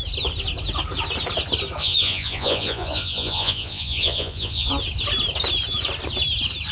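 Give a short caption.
A crowd of young poultry, Muscovy ducklings and chicks, peeping constantly while they feed, many short high falling peeps overlapping into one continuous chorus.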